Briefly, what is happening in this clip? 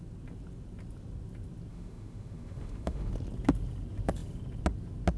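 Car being driven, heard from inside the cabin.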